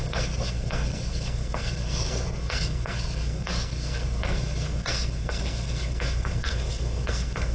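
Writing on a board: a run of short, irregular taps with a few faint scratching strokes between them, over a steady low room hum.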